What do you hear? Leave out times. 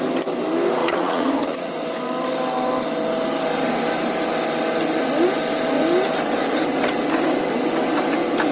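Heavy truck diesel engine idling steadily, with scattered metallic clinks and knocks of work on the truck's underside.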